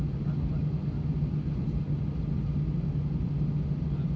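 Steady low hum inside the cabin of an Airbus A320 standing on the ground, an unbroken drone from the aircraft's engines or air systems.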